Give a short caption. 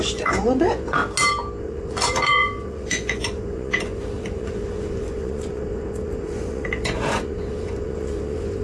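Kitchen utensils clinking and knocking against a glass canning jar.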